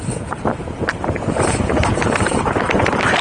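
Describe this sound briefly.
Wind buffeting the microphone of a 360 camera held up through the open sunroof of a moving car, over the car's road noise.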